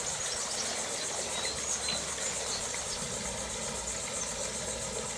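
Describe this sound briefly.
Steady, high-pitched insect chorus with a fast, even pulse, over a low steady hum.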